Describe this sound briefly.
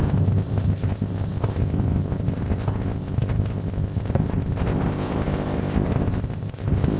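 Strong wind buffeting the microphone: a loud, continuous rushing rumble with no clear tone.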